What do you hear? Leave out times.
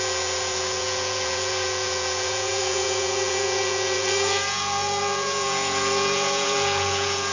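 Align T-Rex 450 electric RC helicopter spooling up.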